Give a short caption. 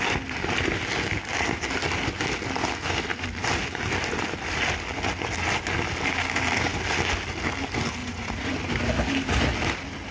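Plastic bubble wrap crinkling and rustling as it is unwrapped by hand, full of small crackles.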